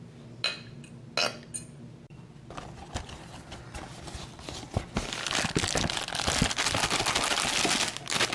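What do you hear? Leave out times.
A few sharp clinks of a fork against a ceramic bowl.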